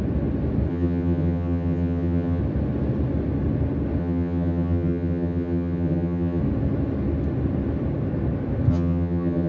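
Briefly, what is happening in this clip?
Car cruising steadily along an open road, heard from inside: a steady low rumble of engine and tyre noise with a faint hum that comes and goes.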